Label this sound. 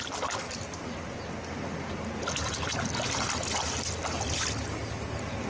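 water splashing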